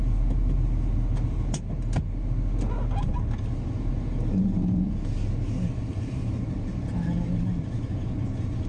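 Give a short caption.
Car engine running, heard from inside the cabin, as a steady low rumble while the car sets off.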